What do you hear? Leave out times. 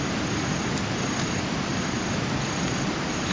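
Steady rushing background noise outdoors.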